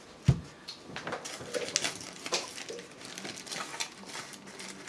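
A thump about half a second in as a plastic Coca-Cola bottle is set down on the table, then aluminium foil crinkling and rustling in a run of short crackles as it is pulled back from a plate of food.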